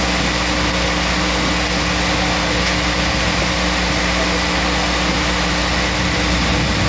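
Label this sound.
hum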